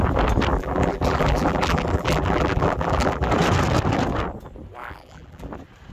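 Wind buffeting the phone's microphone in a loud rumbling rush that eases off sharply about four and a half seconds in.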